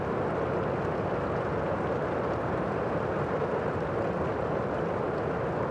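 Steady rain falling: an even, unbroken hiss with no separate drops or other events standing out.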